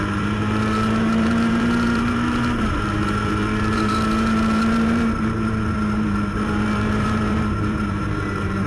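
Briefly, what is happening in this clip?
Rally car engine heard from inside the cabin, driven hard on a special stage.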